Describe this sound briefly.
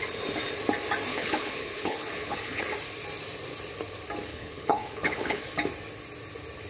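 Mutton and spice powders sizzling in hot mustard oil in an aluminium pot while being stirred and fried with a wooden spoon (the bhuna stage of a curry), with the spoon knocking and scraping against the pot now and then.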